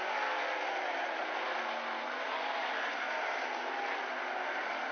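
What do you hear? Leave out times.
360 sprint cars' V8 engines racing on a dirt oval: several engines are heard together, their pitch repeatedly falling and rising again as the cars lift off and get back on the throttle through the turns.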